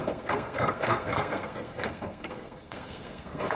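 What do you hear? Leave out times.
Pipe union nuts being screwed by gloved hand onto a combi boiler's brass isolation valves: scattered metal clicks and rubbing, with several runs of quick clicking.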